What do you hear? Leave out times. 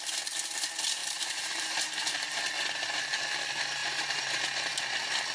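Thermomix TM6 food processor running at top speed (speed 10), its blades chopping dark chocolate.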